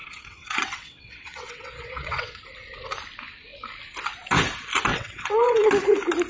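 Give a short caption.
Stunt scooter clattering on asphalt as it is ridden and turned, with scattered sharp clacks from the deck and wheels.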